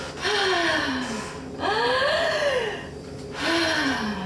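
A woman's breathy, voiced gasps: three in a row, each about a second long with one sliding pitch, the hard breathing of someone working through a strenuous spine-and-pelvis movement.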